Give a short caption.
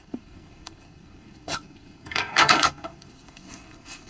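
Thick slime being pressed and poked with a highlighter marker.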